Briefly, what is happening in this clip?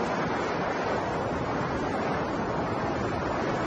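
Steady rushing wind noise on the microphone.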